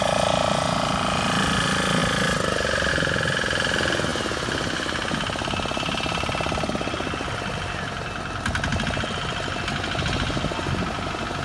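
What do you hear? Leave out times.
Tractor's diesel engine running steadily with a rapid knocking chug, hauling a fishing boat up the beach on a rope.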